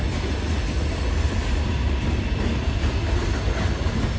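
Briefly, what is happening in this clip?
Loaded coal hopper cars rolling past on steel wheels: a steady, loud rumble with rail noise.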